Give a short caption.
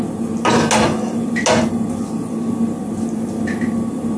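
Kitchenware set down on a wooden cutting board, most likely the glass pan lid.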